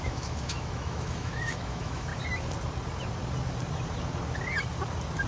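Short, scattered chirping calls from free-ranging chickens and guineafowl foraging, over a steady low rumble.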